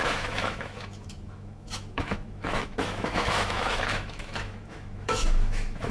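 A spoon scooping rolled oats into a bowl: scattered clicks and scrapes of the spoon against the dish, with a longer, louder rustling scrape about five seconds in.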